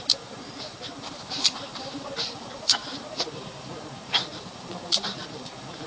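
Half a dozen sharp, irregularly spaced wood cracks and snaps from sticks on a small, smoking campfire of damp wood as more twigs are fed onto it.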